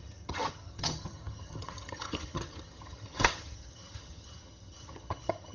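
Plastic shrink wrap being torn and crumpled off a sealed trading card box, in a string of sharp crinkling rips with the loudest about three seconds in and near the end.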